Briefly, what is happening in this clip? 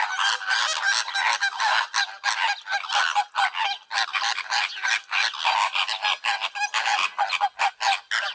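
A flock of flamingos calling, many goose-like honks overlapping in a continuous clamour.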